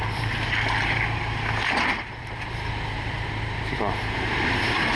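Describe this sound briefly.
Jeep Wrangler's 3.6-litre V6 running at low revs as the Jeep crawls through mud and over rocks.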